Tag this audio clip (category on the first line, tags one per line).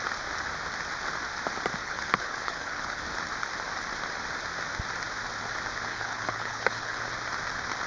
Soundscapes > Nature
soundscape
modified-soundscape
natural-soundscape
alice-holt-forest
sound-installation
Dendrophone
phenological-recording
weather-data
field-recording
raspberry-pi
nature
artistic-intervention
data-to-sound